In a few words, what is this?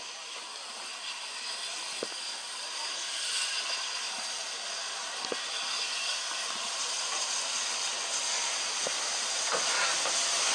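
steam locomotive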